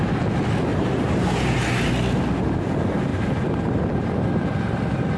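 Wind rumbling loudly and steadily on the microphone of a motorbike on the move, mixed with road and engine noise.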